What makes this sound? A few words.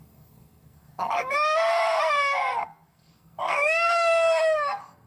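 rooster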